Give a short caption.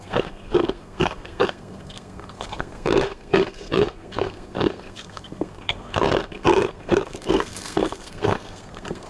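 Chunks of crushed ice being bitten and chewed close to a lapel microphone.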